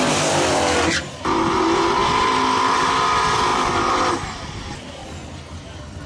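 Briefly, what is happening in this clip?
Big-turbo Chevy pickup engine held at high, steady revs during a burnout, its rear tires spinning in a cloud of smoke.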